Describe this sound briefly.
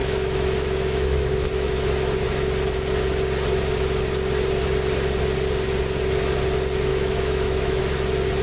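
Zanussi ZWF1421W washing machine running steadily, heard from inside its drum: a constant motor whine over a low hum that stays at one speed throughout.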